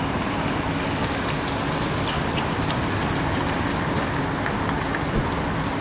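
Class 170 Turbostar diesel multiple unit running steadily, a constant engine hum under a steady hiss, with faint scattered ticks.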